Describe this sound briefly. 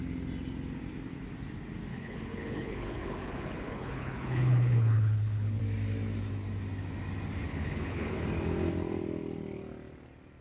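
Motorcycles and cars passing on a busy road, their engines running by one after another.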